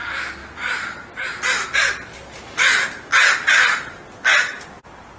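Crows giving territorial alert caws: a rapid series of about ten caws, louder in the second half, stopping abruptly about four and a half seconds in.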